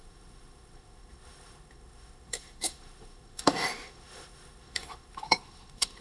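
A handful of short, light clicks and knocks in a quiet pause. The strongest comes about three and a half seconds in, with a brief rustle trailing after it.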